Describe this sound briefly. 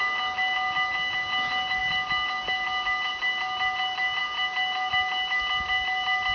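Dutch AHOB level-crossing warning bells ringing without a break in rapid repeated strikes, a bright ringing of several tones. This is the signal that the crossing is closed for an approaching train.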